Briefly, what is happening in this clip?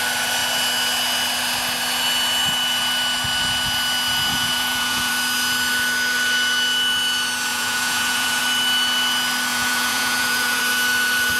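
Radio-controlled scale MD900 model helicopter running at flight speed as it lifts off and hovers, a steady high whine of its drive over the whir of the rotors.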